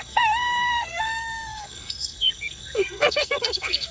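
A rooster crowing once, a cock-a-doodle-doo about two seconds long that ends on a long held note. About three seconds in, a short burst of fast, high-pitched chattering voice follows.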